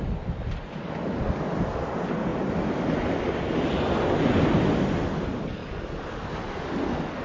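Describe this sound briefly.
Ocean surf washing up a sandy beach in swells, with wind rumbling on the microphone.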